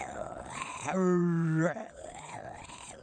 Sound effects > Animals
sick dog
dog, monster, sick, angry, animal